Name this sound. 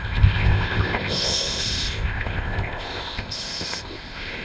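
scuba bubbles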